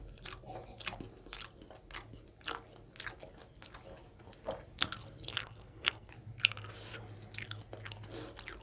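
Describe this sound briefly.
Close-miked mouth sounds of someone eating chicken gizzard curry with roti by hand: wet chewing, lip smacks and bites in a steady run of sharp clicks.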